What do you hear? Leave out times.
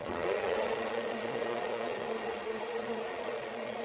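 Electric mixer grinder with a stainless-steel jar running.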